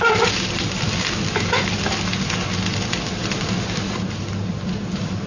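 Plastic spatula stirring and scraping poha (flattened rice) in a frying pan, with a few sharp strokes in the first two seconds, over a light sizzle of the rice frying in oil that grows quieter near the end.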